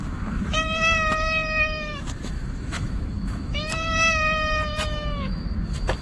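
Brown tabby cat meowing twice, two long level-pitched calls of about a second and a half each, dipping slightly at the end.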